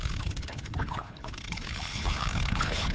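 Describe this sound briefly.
Wind rumbling on the microphone over water sloshing against a drifting kayak, with a few small knocks and splashes.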